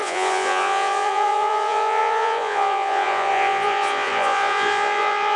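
Car-cross buggy's engine at high revs under throttle: the note climbs slowly and drops with upshifts about half a second and about two and a half seconds in, then holds steady.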